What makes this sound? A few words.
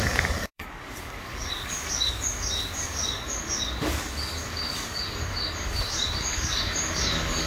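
bird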